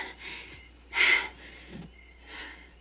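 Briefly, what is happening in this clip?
A few short breathy puffs of breath.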